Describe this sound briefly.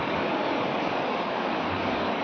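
Steady rushing water noise in an indoor swimming pool from swimmers splashing as they swim freestyle.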